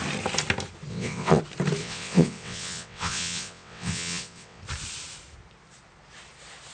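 Crumpled paper rustling and crinkling as hands spread and smooth it flat, in a string of irregular short bursts with a few soft knocks, dying down near the end.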